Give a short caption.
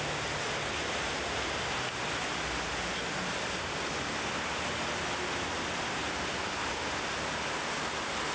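Steady rushing noise of a canal tour boat under way.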